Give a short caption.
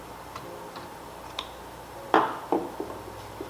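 Scattered small clicks and taps of a screwdriver tip and fingertips on the plastic and metal parts inside an open Dell Latitude 5500 laptop, working loose the battery's cable connector.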